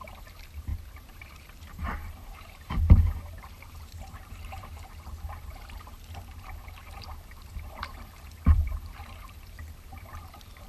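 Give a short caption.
Kayak paddling on calm water: paddle strokes and water lapping and dripping against the hull, over a steady low rumble. A few sudden knocks and splashes stand out.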